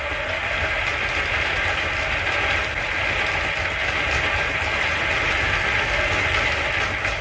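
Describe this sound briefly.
Homemade 36-volt electric mini bike's motor running and driving the raised rear wheel through its chain and sprocket: a steady whine with chain and sprocket rattle.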